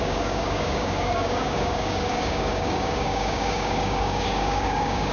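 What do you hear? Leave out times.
Cabin noise of a Kawasaki–CSR Qingdao Sifang C151A MRT train under way: a steady rumble of wheels on the track with the traction motors' whine slowly rising in pitch as the train gathers speed.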